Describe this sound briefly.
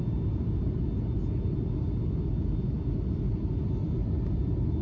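Steady cabin noise of a Boeing 757-300 in flight, heard from a window seat: a loud, even rumble of engines and airflow, with a faint steady high whine above it.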